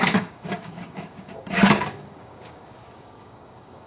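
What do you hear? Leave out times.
Tin cans scraping and clanking against each other as a metal can cover is worked down over a tin-can rocket stove.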